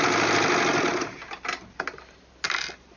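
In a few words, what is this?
serger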